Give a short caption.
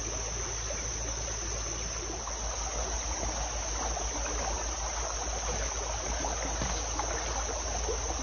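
Steady, high-pitched chorus of rainforest insects droning without a break.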